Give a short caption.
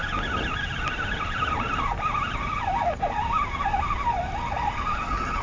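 Spinning fishing reel whining as a hooked perch is fought on the line, its pitch wavering continually up and down.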